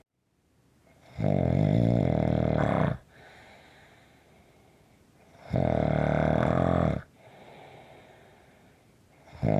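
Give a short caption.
A person snoring steadily.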